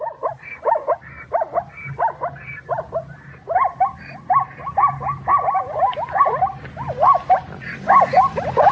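Zebra barking call: a long series of short, yelping barks, about two a second at first, coming faster and closer together from about three and a half seconds in.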